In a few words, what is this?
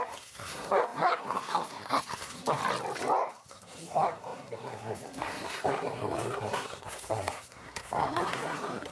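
dog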